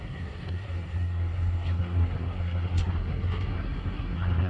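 Boat engine running with a steady low hum, under a rushing noise of water and wind.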